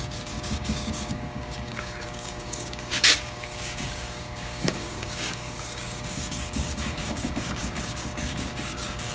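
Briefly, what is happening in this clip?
Fine 3000-grit wet sandpaper rubbing softly over the wet, soapy varnish of a wooden model hull: the finish wet sanding that flattens the varnish toward a glassy surface.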